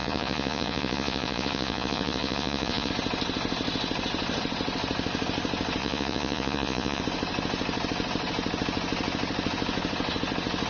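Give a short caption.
Engine-driven circular sawmill blade ripping through a teak log, a steady high-pitched cutting sound over the engine's fast, even pulse.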